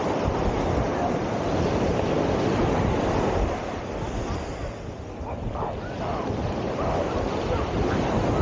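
Small surf washing in on a sandy beach, with wind rumbling on the microphone. The sound eases briefly about five and a half seconds in.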